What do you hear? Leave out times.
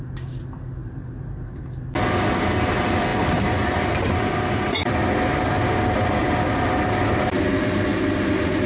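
Shallots and garlic cloves dropping and clicking onto a stone mortar over a steady low hum.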